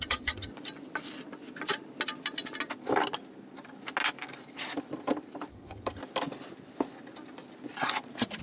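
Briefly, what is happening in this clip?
Sandvik crosscut handsaw cutting across a softwood board in steady, evenly spaced strokes, with one short break soon after the cut starts.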